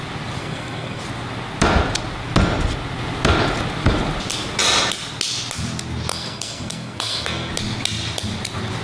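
Hands slapping and patting a ball of soft clay between them. The sharp slaps begin about one and a half seconds in, a few slow ones first and then about three a second.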